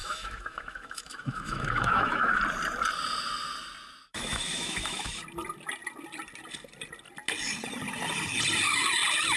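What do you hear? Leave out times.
Scuba breathing underwater through a regulator: the rushing bubble noise of exhalations comes in repeated swells.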